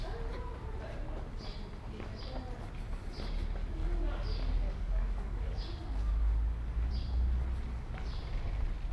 Harbour Approach Rd, Folkestone, Regno Unito - GG Folkestone-Harbour-A 190524-h14
Total time about 36 min: recording divided in 4 sections: A, B, C, D. Here is the first: A.
Folkestone, UK, 24 May, 14:01